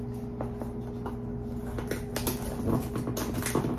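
Fingernails scratching and picking at the top edge of a cardboard box to open it. A run of small clicks and scrapes grows busier in the second half.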